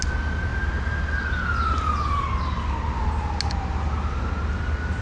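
Emergency-vehicle siren wailing: a single tone that holds high, falls slowly over about three seconds, then rises again, over a steady low rumble. A few short clicks sound near the start and midway.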